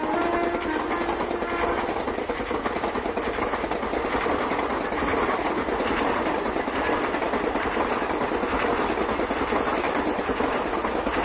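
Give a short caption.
Indian Railways express train's blue passenger coaches rolling past.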